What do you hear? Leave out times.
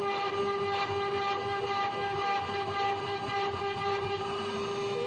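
5-axis CNC wood-carving machine's spindle whining at a steady high pitch while its cutter mills a relief into a wooden board, over the rasp of wood being cut.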